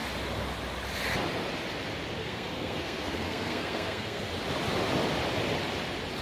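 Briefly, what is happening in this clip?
Small sea waves breaking and washing up on a sandy shore.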